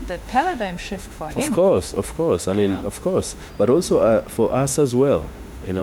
GoDown Art Centre, South B, Nairobi, Kenya - Security, Freedom and Public space…?
We are sitting with Jimmy, outside his office, in the courtyard Café of the GoDown Art Centre. The afternoon traffic on the dusty road outside the gate is relentless, and all kinds of activities going on around us; but never mind.. here we are deeply engaged in a conversation around freedom, art and public space… A day before, performance artist Ato had been arrested during her performance “Freedumb” outside the Kenya National Archives. Jimmy had been involved in the negotiations with the chief of police that followed…
“Jimmy Ogonga Jimmy is a vagrant amnesiac. from time to time, he takes photographs, makes videos, talks (negatively) too much and scribbles with the intention that someone might read his nonsense.he occupies a small white space, which he calls CCAEA, where he spends too much time. his first family is in nairobi, so chances are high that he might be there too, most of the time.”